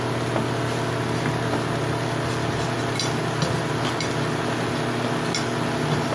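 A few faint, short clicks and taps of someone eating rice by hand from a plate, over a steady low hum.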